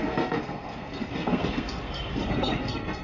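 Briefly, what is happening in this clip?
Electric commuter train passing close by. A high electric whine, typical of its traction motors, rises in pitch as the train gathers speed.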